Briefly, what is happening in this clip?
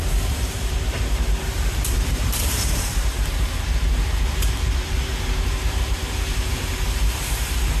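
Scania N230UD double-decker bus's five-cylinder diesel engine and running gear, heard from the upper deck while driving on a wet road: a loud, steady low rumble whose engine note shifts a few times as the bus changes speed, with a few short rattles or clicks now and then.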